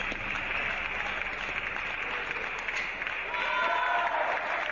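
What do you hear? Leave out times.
Spectators clapping steadily after a table tennis point.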